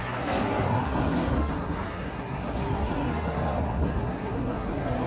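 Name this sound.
car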